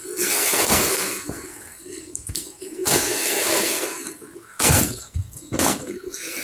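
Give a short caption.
Ceiling fan blades striking and brushing against floating foil balloons.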